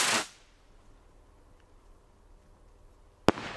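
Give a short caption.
Premium New Year's Eve firework rockets fired from a launch rack. A rocket's hissing whoosh fades as it climbs.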